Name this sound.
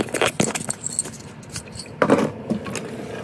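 spoon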